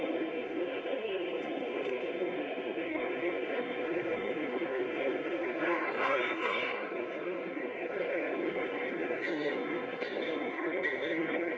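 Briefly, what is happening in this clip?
Lionel O scale diesel locomotives running through a yard, their onboard sound systems giving a steady diesel engine rumble over the running noise of the wheels on the track.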